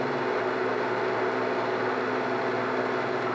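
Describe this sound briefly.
Milling machine running, its cutter taking a skim cut across a cast-iron lathe casting: a steady motor and cutting hum.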